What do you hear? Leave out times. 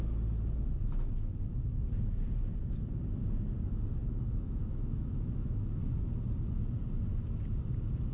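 Steady low road and engine rumble heard from inside the cabin of a moving passenger van.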